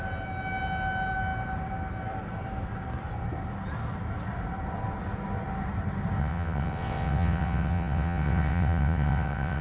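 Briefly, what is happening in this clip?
Outdoor tornado warning sirens sounding a steady tone in a monthly test, its loudness slowly rising and falling as the rotating sirens turn.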